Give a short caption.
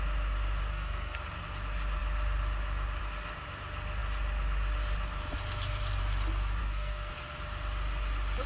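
Motorboat running under way: a steady engine hum over rushing wake water.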